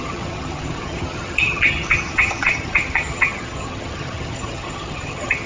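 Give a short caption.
Indian giant squirrel (Malabar giant squirrel) calling with short, sharp notes.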